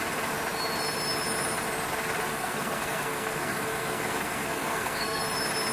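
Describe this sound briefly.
Textile warping machinery running steadily.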